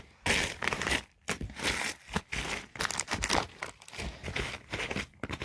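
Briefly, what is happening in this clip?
Clear plastic pocket-letter sleeves and small plastic bags of sequins crinkling and rustling as they are handled, in short irregular rustles with brief pauses.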